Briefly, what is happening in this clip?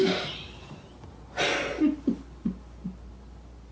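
A person laughing hard.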